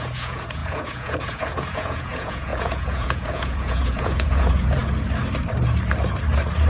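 Wooden stick stirring a watery liquid-soap chemical mixture in a plastic basin: a steady swishing and churning of the liquid, with many light knocks and clicks of the stick against the basin.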